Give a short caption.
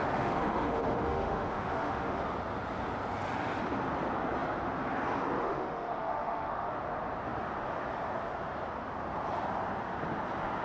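Road traffic: articulated lorries and cars passing, their tyre noise and diesel engines swelling and fading several times as each goes by.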